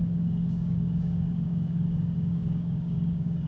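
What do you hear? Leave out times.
Steady low background hum with a faint high tone above it, unchanging throughout.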